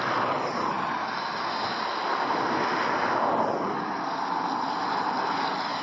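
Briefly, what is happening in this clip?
Highway traffic passing close by.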